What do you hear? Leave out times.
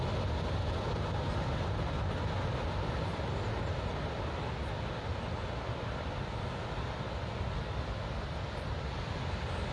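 Steady wind rushing over the microphone, with a low rumble, over the continuous wash of surf breaking on the beach. The noise holds even throughout, with no single event standing out.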